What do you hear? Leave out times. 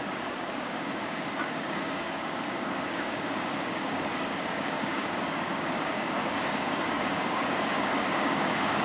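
Class 08 diesel shunter and its rake of empty open wagons passing.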